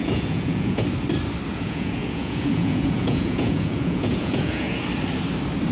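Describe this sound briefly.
I11 passenger coaches rolling past as the train pulls out, their wheels clicking in a steady run of clacks over rail joints and points under a low rumble. Now and then there is a faint, brief wheel squeal.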